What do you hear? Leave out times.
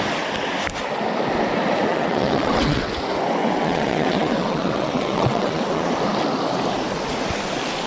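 Shallow creek water rushing steadily over a rocky riffle.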